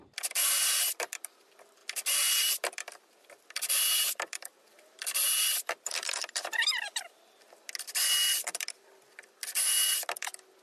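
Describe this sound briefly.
Cordless drill (red Milwaukee) boring pocket holes in pine boards through a pocket-hole jig.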